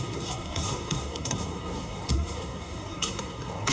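Light scattered clicks and taps of a precision screwdriver working the screws that hold a 3D printer's metal heat bed, tightened crosswise across the corners; a dull knock comes a little past halfway, and a sharper click near the end.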